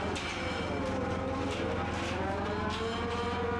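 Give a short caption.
Trawler engine droning with a winch whine on top, hauling in the trawl warp.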